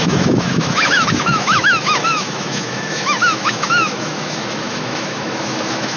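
Pyrenean Mastiff puppies whimpering and yipping while tugging at a plush toy: brief low growling at the start, then two runs of short, high, rising-and-falling whines, about a second in and again around three seconds in.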